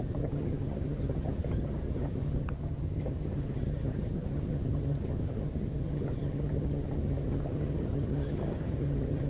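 Blizzard wind buffeting the microphone: a loud, deep rumble that swells with gusts several times.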